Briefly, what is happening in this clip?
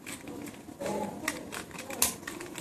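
Plastic clicks and knocks of a flexible-leg mini tripod and its phone clamp being handled and screwed together: a scatter of sharp, irregular taps, a few louder than the rest.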